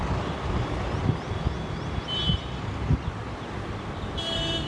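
Wheels of a train of LHB passenger coaches running over the rails as it moves away, with irregular clattering knocks from the rail joints over a steady low rumble. Wind buffets the microphone, and a brief high toot sounds about four and a half seconds in.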